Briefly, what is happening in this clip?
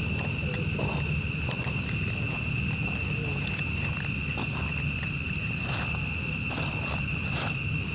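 Steady high-pitched insect drone, one held whine with overtones, over a low background rumble.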